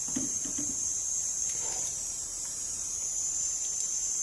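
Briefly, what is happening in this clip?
Steady high-pitched hiss of background noise.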